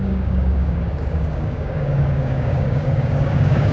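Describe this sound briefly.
A motor vehicle going past.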